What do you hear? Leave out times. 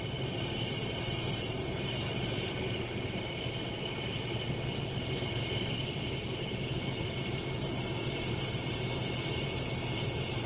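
NASA ER-2's single turbofan jet engine running at idle: a steady rumble with a constant high whine, heard from inside a car's cabin.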